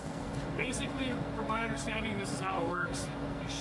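A man talking over the loud, steady drone of a forced-air torpedo heater running in the shop, with a constant hum under it.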